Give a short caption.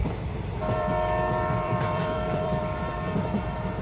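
Recorded train sound playing for a model railway: a steady clatter of wheels over rail joints.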